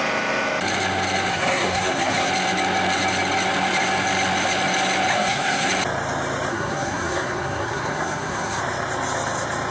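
Tractor engines and farm machinery running steadily, the sound switching abruptly twice as it changes from one machine to another. There is a steady whine in the middle stretch.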